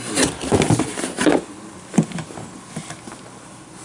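Handling noise as an AEG ST500 jigsaw is lifted out of its cardboard box and set down: a run of light knocks and rustles, the loudest about a second and a half and two seconds in, then a few faint ticks.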